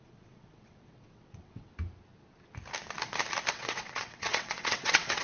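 Rapid plastic clicking and clacking of a GAN 356 XS 3x3 speedcube being turned at full speed during a speed solve, starting about two and a half seconds in. Before it, two soft knocks.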